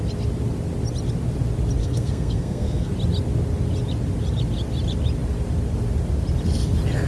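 Birds chirping now and then in short, high calls over a steady low outdoor rumble.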